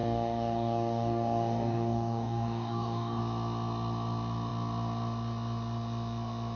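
An electric vacuum pump running with a steady, even hum, pulling the air out of the sealed boiler-and-condenser loop of a Tesla turbine rig.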